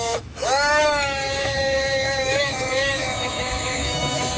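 Remote-control toy excavator's small electric motor whining as the upper body and boom swing round. It cuts out briefly about half a second in, spins up again to a steady whine, and stops near the end.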